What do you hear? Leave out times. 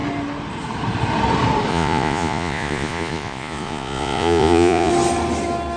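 Trains passing close at speed: a steady rumble and wheel clatter.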